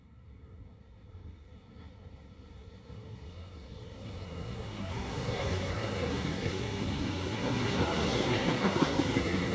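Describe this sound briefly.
Freight train hauled by an E483 Medway electric locomotive passing through a station at speed.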